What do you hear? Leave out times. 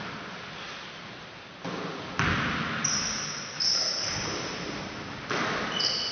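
Basketball bouncing on a hardwood gym floor: irregular thuds echoing through the hall, with several short, high-pitched sneaker squeaks from players cutting on the court.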